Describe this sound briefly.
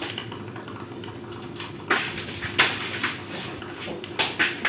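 Scattered light knocks, taps and rustles of hands handling small things at close range, over a low steady hum.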